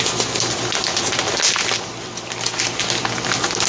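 Clear plastic packaging of a cross-stitch kit crinkling and rustling as it is handled, with scattered light clicks and one sharper tap about one and a half seconds in.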